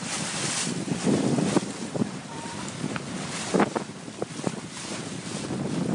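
Wind buffeting the microphone over the rush of water along a sailboat's hull under sail, with a few brief sharp slaps about two and four seconds in.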